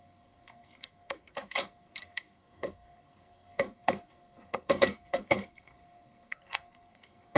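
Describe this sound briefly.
Small clicks and rattles of plastic toy train parts being handled, taken apart and fitted back together by hand.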